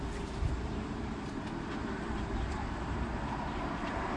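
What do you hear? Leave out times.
Steady outdoor background noise, a low rumble with an even hiss above it, broken by a few faint clicks.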